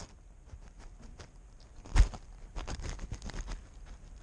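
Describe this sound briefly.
Handling noise from a GoPro worn by a cat: the camera rubs and knocks against the cat's body and harness as it moves.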